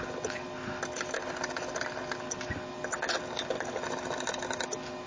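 Scattered clicks and taps of 3D-printed plastic clock-frame parts and a wood screw being handled as a keyhole hanger is screwed on, over a steady even hum.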